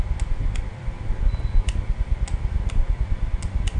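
Computer mouse clicking, about seven faint, irregularly spaced clicks, over a low steady rumble.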